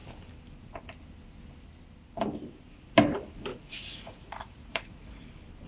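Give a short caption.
Scattered clicks and knocks of hard plastic and metal parts being handled and fitted together as a portable sink is assembled, with a metal faucet spout pushed into the plastic basin.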